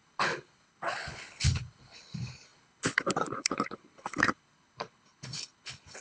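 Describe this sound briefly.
Irregular knocks, clicks and rustling as the camera and things beside it are handled at close range.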